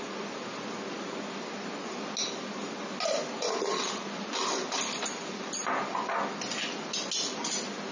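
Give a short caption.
A metal spoon and a metal lemon squeezer clinking and tapping against a tumbler and a small container while a drink is mixed.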